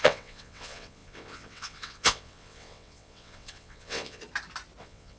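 A few sharp metallic clicks and knocks with small handling sounds between them, as equipment is handled in a steam locomotive cab. The two loudest knocks come about two seconds apart early on, and lighter clinks follow near the end.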